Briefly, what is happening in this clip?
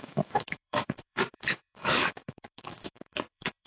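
Eating by hand: chewing and lip smacking, with fingers mixing rice and fish curry on a plate, as a run of short wet clicks.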